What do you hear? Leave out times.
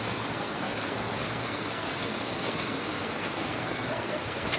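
Steady rushing background noise, like running water or wind, with a few brief faint clicks.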